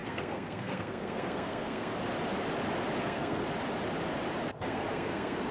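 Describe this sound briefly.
Fast-flowing floodwater from an overflowing river rushing and churning over a village path and boardwalk.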